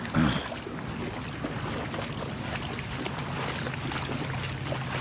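Legs wading through shallow seawater, sloshing and splashing, over a steady low hum of a motorboat engine.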